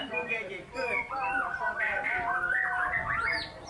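White-rumped shama singing a fast, continuous run of varied whistled phrases and glides, ending in a series of quick down-sweeping notes.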